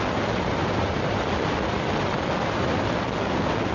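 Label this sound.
rain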